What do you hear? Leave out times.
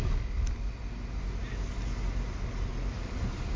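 Road noise of a car driving in city traffic.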